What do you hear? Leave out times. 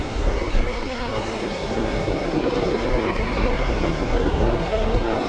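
Airbus A400M's four TP400 turboprop engines running as it taxis: a steady drone with a high whine over a low rumble.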